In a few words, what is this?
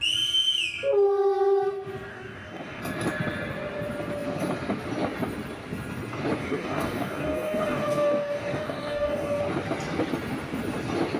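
train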